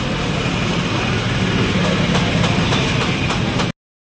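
Steady low engine-like hum with a few faint ticks of a screwdriver working on the motorcycle's headlamp fittings; the sound cuts off suddenly just before the end.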